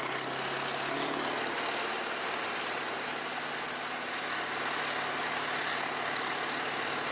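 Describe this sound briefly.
Heavy diesel engine of a truck-mounted tub hay grinder running steadily as it grinds round bales.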